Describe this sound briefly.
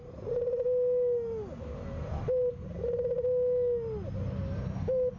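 White (albino) puter dove cooing loudly.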